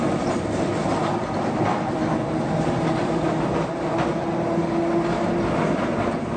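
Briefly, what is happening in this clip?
Vintage tram running along the track: a steady rolling rumble.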